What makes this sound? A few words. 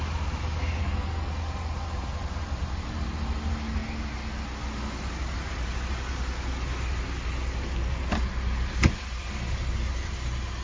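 car engine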